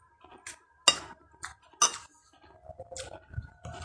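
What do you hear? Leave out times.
Cutlery clinking and scraping against a plate during a meal: a run of sharp, separate clinks.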